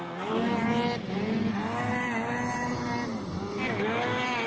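Snowmobile engine running hard at high revs while towing a skier across open water, its pitch dipping and climbing again a few times as the throttle is worked.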